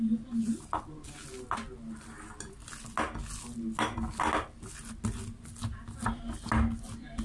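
Hands punching down and folding a risen yeast dough in a ceramic plate, with a dozen or so sharp, irregular clicks and knocks as the plate is handled and turned on a stone countertop.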